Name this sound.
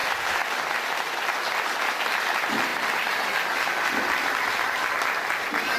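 audience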